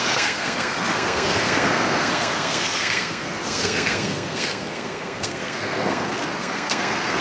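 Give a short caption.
Steady rushing of surf on a pebble beach, with wind on the microphone. Scattered sharp clicks of beach pebbles knock together as bare hands dig into the gravel.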